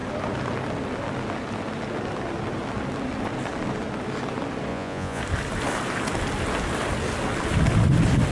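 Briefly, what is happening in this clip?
Steady rain falling on pavement and umbrellas.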